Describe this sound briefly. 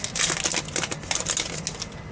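Plastic-foil wrappers of 2021 Bowman baseball card packs being torn open and crinkled by hand, in irregular bursts with short pauses between packs.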